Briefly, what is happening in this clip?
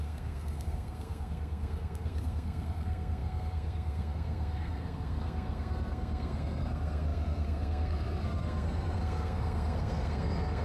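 Pacific National grain train with diesel-electric locomotives G524 and XR552 passing slowly, a steady low engine rumble that grows louder as it approaches.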